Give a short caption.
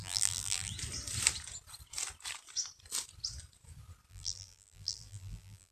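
Dry weeds crackling and rustling as someone walks through them, over a low rumble, with a few short, quick bird chirps.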